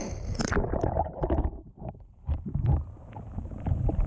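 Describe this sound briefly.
A GoPro riding a Hot Wheels car down plastic track.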